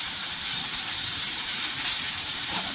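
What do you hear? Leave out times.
Flour-dredged quail breasts frying in oil in a skillet: a steady sizzle.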